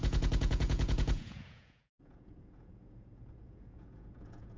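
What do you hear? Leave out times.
Two very loud bursts of rapid, evenly spaced cracks like machine-gun fire.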